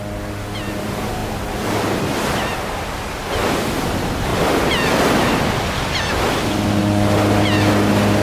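Sea waves washing in slow swells, with a gull calling briefly several times. About two-thirds of the way in, a ship's horn starts a steady, deep blast.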